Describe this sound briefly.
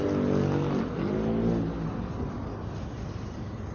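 A vehicle's engine accelerating.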